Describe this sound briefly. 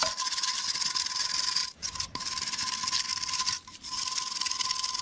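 A metal tool scraping and rubbing rust off the corroded centre bore of an alloy wheel: a continuous rasping with a steady high tone running through it, pausing briefly a few times.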